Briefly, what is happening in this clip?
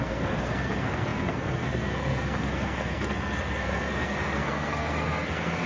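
Heavy diesel snow-clearing machinery running: a motor grader's engine rising in pitch as it revs.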